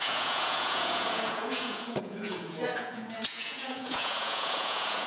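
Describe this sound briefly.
Airsoft electric rifles firing long full-auto bursts, a rapid mechanical rattle.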